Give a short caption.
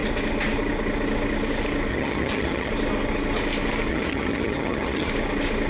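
Mercedes-Benz Citaro facelift city bus standing at a stop with its engine idling steadily, with a few short clicks over the hum.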